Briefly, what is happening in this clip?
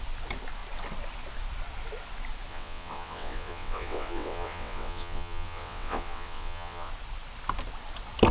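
Kayak paddling on calm water: paddle blades dipping and splashing, with scattered sharp clicks and drips at irregular moments.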